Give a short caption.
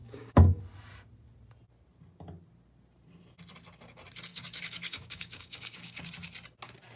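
A hand tool scraping old sealant residue off a granite countertop around a faucet hole.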